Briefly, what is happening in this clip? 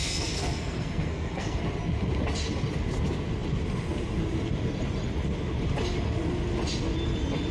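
Passenger train coaches rolling past with a steady low rumble and scattered wheel clicks.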